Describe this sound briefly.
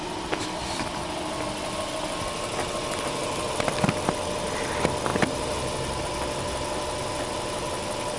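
Subaru Impreza 1.5i-S Limited's 1.5-litre flat-four (boxer) engine idling steadily.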